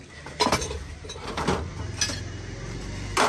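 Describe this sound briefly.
Sharp metal clinks and knocks as the parts of a stainless-steel gas stove are handled and pulled apart: a few separate strikes.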